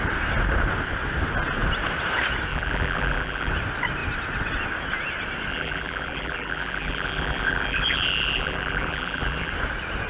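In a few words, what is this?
wind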